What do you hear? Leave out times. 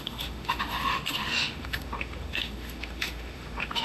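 Close-miked person chewing mouthfuls of a soft-bun hamburger.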